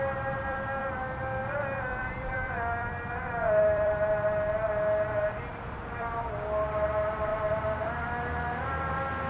Hamtramck, MI, USA - Islamic Call to Prayer (Evening on Holbrook St.)
Islamic Call to Prayer recorded in early evening on sidewalk on Holbrook Street. Used a Tascam DR o7 handheld with wind screen and low cut filter on. Right beside a very busy street, loud passing of cars with some light urban ambiance finish the atmosphere. Only edits in audacity were fade in, out, and slight gain increase.